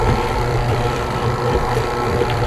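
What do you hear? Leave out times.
Electric stand mixer running steadily on low, its paddle working ground pork and seasonings into sausage.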